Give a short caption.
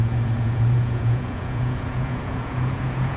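Yamaha TZR250 (3MA) rear-exhaust two-stroke twin idling, a steady low note that wavers slightly in pitch.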